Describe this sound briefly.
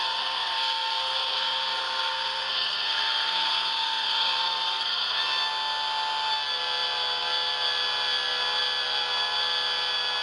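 3D-printed PLA model turbine engine spun by a blast of compressed air: a steady whine of several tones over the rush of air.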